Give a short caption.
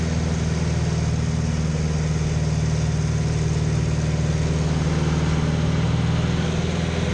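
Aerobatic biplane's piston engine and propeller heard from the cockpit, running loud and steady under power through aerobatic manoeuvres, with the pitch rising and falling a little as speed and attitude change.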